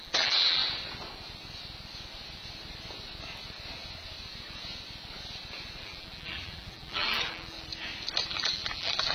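A single air rifle shot, a sharp crack with a short decay, about half a second in. Near the end a brief rustle and several sharp clicks follow.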